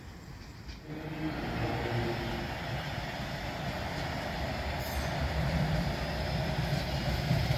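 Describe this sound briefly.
Bombardier M5000 light-rail tram running on its rails: a steady low rumble of wheels on track.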